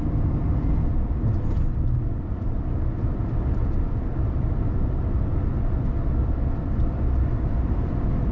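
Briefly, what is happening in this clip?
A vehicle driving along a road: a steady low rumble of tyre and engine noise that holds an even level throughout.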